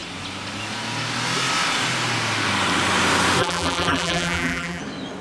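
Daihatsu Hi-Jet mini truck's small three-cylinder engine and tyres passing by: the sound swells as the truck approaches, is loudest about four seconds in as it goes past, then fades away.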